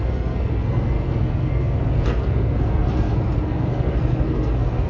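Volvo B9R coach's diesel engine running steadily, heard from inside the passenger cabin as a loud low drone. There is a light click or rattle about two seconds in.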